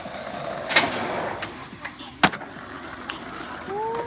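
Skateboard wheels rolling on asphalt, with two sharp clacks of the board hitting the ground, about a second in and again about a second and a half later.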